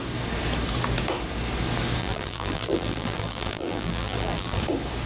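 Pokémon trading cards being flipped through by hand, card stock sliding and flicking, with several sharp snaps about a second apart over a steady low hum.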